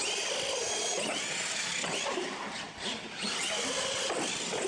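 Radio-controlled monster truck driving, its electric motors and gears whining and rising and falling in pitch with the throttle, easing off briefly about three seconds in.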